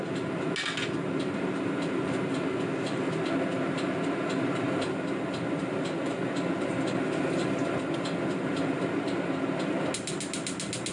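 Gas hob burner's spark igniter clicking rapidly, about nine clicks a second for a second and a half, near the end, as the burner under the pan is lit. At the start an enamel milk pan is set down on the cast-iron grate with a knock. A steady low hum runs underneath.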